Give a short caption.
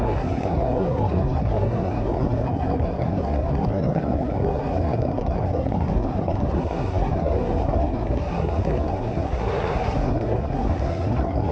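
Flexwing microlight trike in flight: a loud, steady drone of its engine mixed with rushing air over the microphone.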